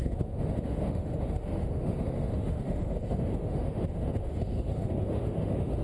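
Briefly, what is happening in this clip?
Wind rumbling steadily over the camera microphone of a paraglider in flight.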